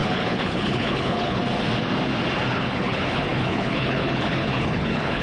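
Boeing 787's twin Rolls-Royce Trent 1000 turbofans at takeoff-climb power as the airliner climbs out: a steady rush of jet engine noise with a faint high whine.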